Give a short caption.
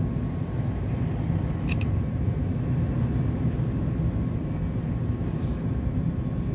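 A steady low rumble in the background.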